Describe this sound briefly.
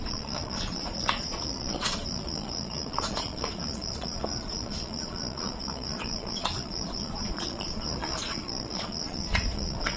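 Eating sounds: fingers mixing rice and curry on metal plates, with chewing, scattered clicks and lip smacks. Under them runs a steady high chirring of crickets.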